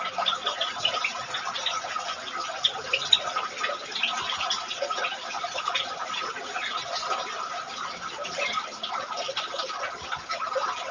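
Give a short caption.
Steady trickling, running-water noise with a faint, unbroken high tone and many tiny irregular ticks.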